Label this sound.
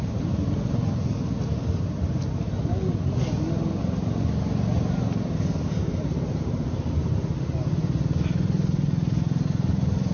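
engine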